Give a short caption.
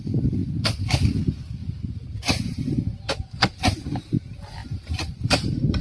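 Hoe blades chopping into soil and clumps of dry grass.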